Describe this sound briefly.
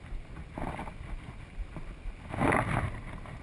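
Steady rush of a river's current.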